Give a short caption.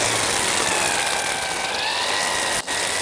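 Cordless battery brush cutter (Hyoja) running with its nylon string head spinning through grass: a high motor whine that wavers, sagging and recovering in pitch, over the swish of cut grass. The line is left long, which the operator finds too long and shortens, since a long line drags the motor down when power is short.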